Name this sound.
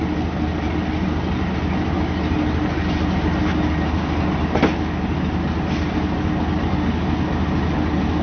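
engine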